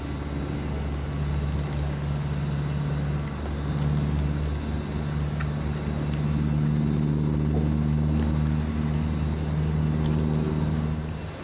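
A distant engine's low, steady drone that swells to its loudest around the middle, then drops away near the end.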